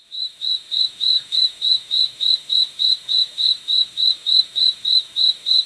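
A cricket chirping in a steady, even rhythm, about three to four high-pitched chirps a second.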